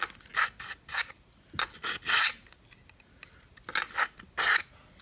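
Low-grade steel knife blade pulled through a Smith's Edge Pro pull-through sharpener: about eight short rasping strokes in quick groups, with a pause about halfway.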